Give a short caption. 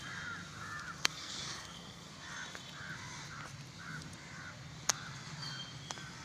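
Crows cawing over and over.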